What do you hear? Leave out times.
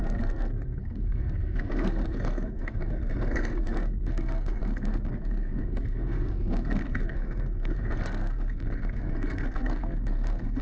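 Mountain bike descending a rough, rooty dirt trail at speed, heard from a GoPro on the bike or rider: a steady loud low rumble of the tyres on dirt and air rushing past. Through it runs a rapid stream of sharp clattering knocks as the bike rattles over roots and bumps.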